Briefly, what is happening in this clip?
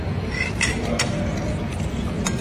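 Metal spoon and fork clinking and scraping against a ceramic bowl of fried rice: scattered light clinks.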